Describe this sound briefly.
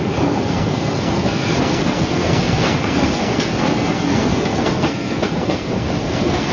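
Pair of English Electric Class 50 diesel locomotives hauling a train at speed, heard from just behind them: steady running with wheels clicking over the rail joints.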